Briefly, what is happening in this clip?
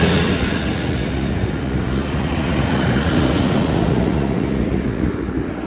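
Diesel railcar running past the platform and pulling away.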